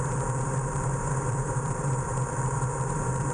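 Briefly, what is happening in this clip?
Honda Gold Wing motorcycle cruising at highway speed: a steady engine drone mixed with wind rush.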